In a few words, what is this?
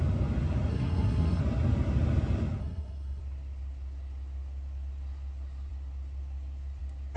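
blower fan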